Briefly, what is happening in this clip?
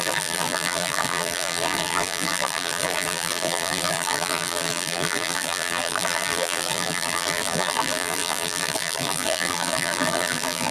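Water splashing and sloshing as clothes are washed by hand in a plastic tub, with water pouring and dripping back as the cloth is lifted and wrung.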